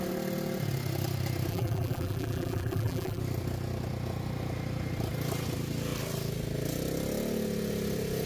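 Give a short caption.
ATV engine running as the machine is ridden, its pitch rising and falling repeatedly with the throttle.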